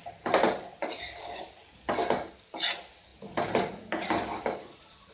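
Wooden spatula scraping and knocking against a non-stick pan while stirring and tossing fried rice, in repeated strokes roughly one a second that grow weaker near the end.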